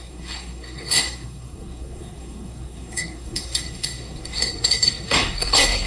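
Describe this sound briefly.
Kitchen clatter: dishes and cooking utensils clinking and knocking in short irregular runs.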